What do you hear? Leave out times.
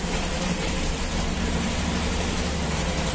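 Ikarbus IK-103 city bus under way, heard inside the passenger cabin: a steady, loud engine drone with road and body noise throughout.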